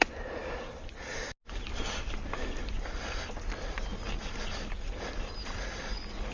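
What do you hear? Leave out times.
Mountain bike rolling along a dirt forest trail: tyre noise on the ground, rattles and knocks from the bike, and wind on the microphone.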